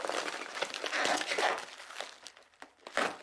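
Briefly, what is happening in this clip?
Plastic packing material crinkling and rustling as it is handled: a bag of packing fill slit open and bubble wrap pulled off a case.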